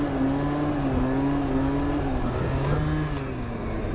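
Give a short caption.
MBK Booster scooter's two-stroke engine running under way.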